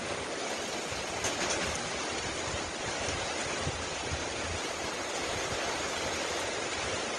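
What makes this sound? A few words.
rain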